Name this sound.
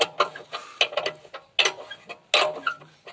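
socket wrench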